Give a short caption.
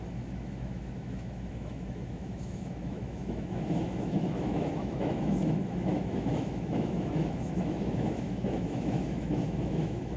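Passenger train running at speed, heard from inside the carriage.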